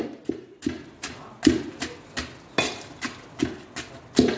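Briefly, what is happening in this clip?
Wooden spatula pounding date paste and plain biscuits in a stainless steel bowl, crushing the biscuits into the dates.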